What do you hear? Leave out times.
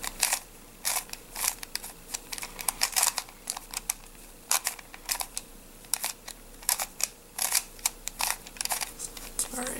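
Plastic face-turning octahedron twisty puzzle being turned over and over, its layers clicking and clattering in quick, uneven runs.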